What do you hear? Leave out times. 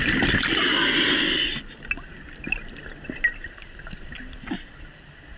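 Scuba diver's regulator breathing underwater.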